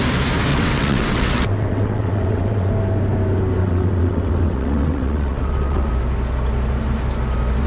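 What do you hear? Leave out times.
Heavy diesel dump truck engine running steadily, its sound changing abruptly at a few cuts between clips.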